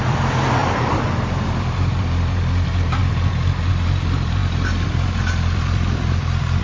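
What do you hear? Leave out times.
2016 Kawasaki Z1000 inline-four with a BEET NASSERT Evolution aftermarket muffler, running at low revs as the bike rolls slowly up and stops; the steady low exhaust note grows louder as it nears.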